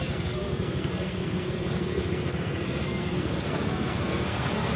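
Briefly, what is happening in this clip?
Steady low rumbling background noise, swelling for a while mid-way.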